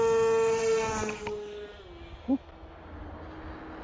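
The twin electric motors and propellers of an AtomRC Swordfish RC plane run at full throttle for a hand launch, a loud steady whine. About one and a half seconds in, the whine drops in pitch and fades to a lower, quieter drone as the plane flies off.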